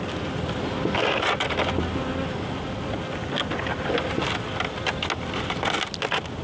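Honeybees buzzing steadily around an open nuc hive, while wooden frames knock and click as they are lowered and pushed back into place, with clusters of clicks about half a second in and again near the end.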